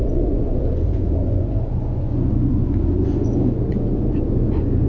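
A small dog, a Pomeranian, growling low and rough for about five seconds, over a steady low hum.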